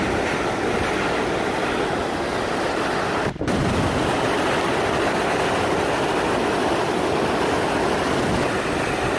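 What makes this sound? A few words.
rushing water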